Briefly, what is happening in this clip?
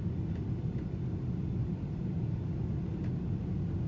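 Steady low drone of a Boeing 777-200ER's engines and rushing air, heard inside the passenger cabin during the climb.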